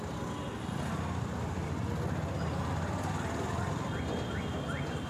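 Motorcycle riding through town traffic, its engine and wind making a steady low rumble on the rider's microphone. From a little before halfway, a short rising chirp repeats about twice a second.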